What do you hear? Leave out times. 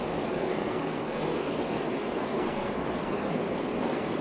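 Richpeace multi-needle computer quilting machine running, its row of needle heads stitching in a loud, steady mechanical noise.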